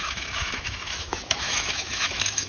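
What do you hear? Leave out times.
Cooking utensils and cookware clinking and clattering: a run of short, irregular light clinks.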